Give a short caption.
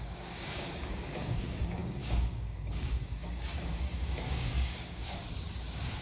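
Mirage volcano show: a deep, continuous rumble with repeated rushing bursts of noise as the gas fire jets flare over the lagoon.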